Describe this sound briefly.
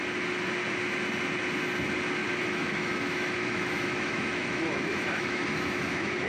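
Walt Disney World Mark VI monorail train running, heard from inside the car: steady rolling noise under a held whine.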